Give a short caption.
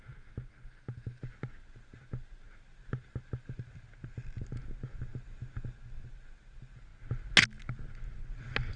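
Snowboard carving through deep powder, heard from a camera worn by the rider: a steady low rumble of board on snow and wind, with frequent small knocks.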